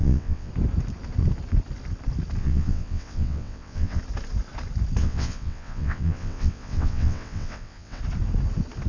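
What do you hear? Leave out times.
Mountain bike riding fast down a dirt singletrack: tyres rumbling over the dirt with quick irregular knocks and rattles of the bike over bumps, and wind buffeting the helmet-mounted microphone.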